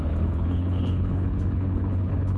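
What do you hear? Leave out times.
A road vehicle's engine running under way, with steady road and wind noise.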